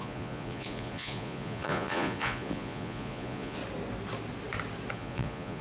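A box cutter scratching through the seal stickers of a cardboard smartphone box as the box is handled and opened. There are a handful of short sharp scrapes and clicks, the loudest a few strokes about two seconds in, then a few fainter taps near the end.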